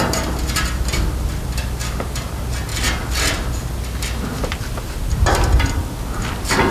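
Chalk scraping over the rusty steel side of a loader bucket as a line is marked along a straightedge: several short, faint rubbing strokes.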